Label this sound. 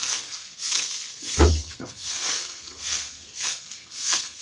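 broom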